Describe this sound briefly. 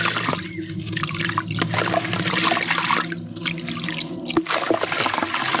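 Hands crumbling a block of sand-cement mix into a tub of water: gritty crunching and sand pattering and splashing into the water, with hands swishing through the water.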